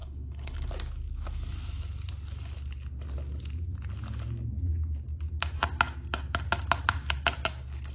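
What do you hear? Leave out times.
Small plastic bag crinkling as it is handled.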